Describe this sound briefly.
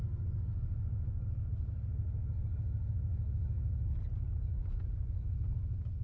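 Steady low engine and road rumble inside a moving pickup truck's cab.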